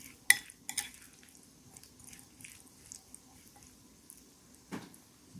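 Metal spoon stirring cooked white beans in a ceramic bowl. The spoon clinks sharply against the bowl about half a second in, then again more lightly, with small scraping ticks as it turns the beans. There is a duller knock near the end.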